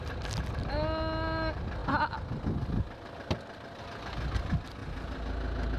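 Land Rover Defender 110's engine running steadily, heard from inside the cab, while the engine runs hot. A brief held tone sounds about half a second in, and the low engine hum grows stronger near the end.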